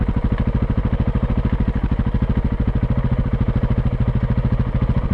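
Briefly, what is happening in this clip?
Off-road motorcycle engine running steadily at low speed on a dirt track.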